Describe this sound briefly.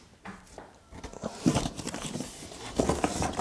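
Clear plastic bag crinkling and rustling as it is handled and folded.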